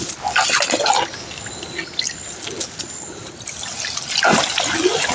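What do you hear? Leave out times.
Water splashing and running off a collapsible umbrella-style net fish trap as it is handled and lifted out of a shallow stream, in two bouts.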